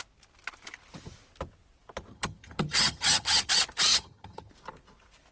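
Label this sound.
impact driver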